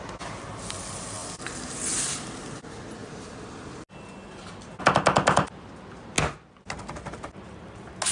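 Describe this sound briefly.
Kebab skewers sizzling on a grill, a hiss that swells and fades.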